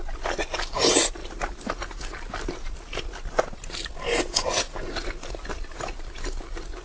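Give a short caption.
Close-miked chewing and wet, sticky mouth sounds of a person eating soft, syrup-soaked food, a steady run of small smacks and clicks, over a steady low hum.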